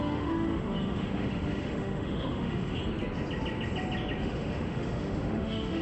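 Outdoor nature ambience: a steady rushing background with short, rapid chirping trills that recur every second or two.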